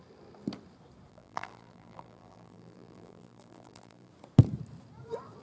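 Baseballs smacking into leather gloves during a game of catch: a few sharp pops, the loudest one about four seconds in.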